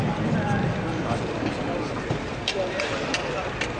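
Indistinct murmur of people talking, with four sharp camera-shutter clicks in the second half.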